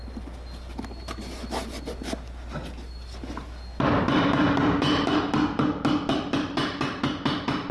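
Cobbler's hammer tapping a thin glued piece of leather onto a cowboy boot's leather insole to seat it under the ball of the foot. Soft handling and pressing sounds first, then about halfway in a run of quick, even taps, about four or five a second.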